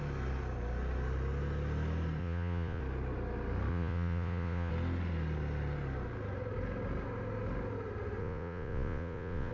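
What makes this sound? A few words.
ATV engine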